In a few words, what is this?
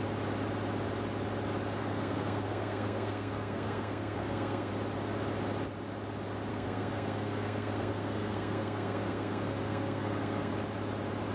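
boat engine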